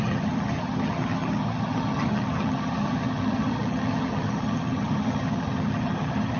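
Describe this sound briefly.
Hitachi crawler excavator's diesel engine running at a steady, even pitch as the machine works its boom and bucket.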